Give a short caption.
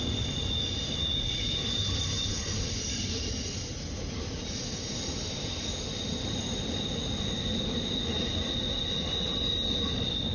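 Norfolk Southern double-stack intermodal container cars rolling around a curve: a steady low rumble of wheels on rail, with high-pitched wheel squeal from the bend coming and going.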